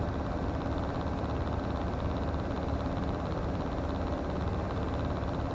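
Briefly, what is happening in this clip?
Comco Ikarus C42C microlight's engine and propeller in cruise flight: a steady low drone.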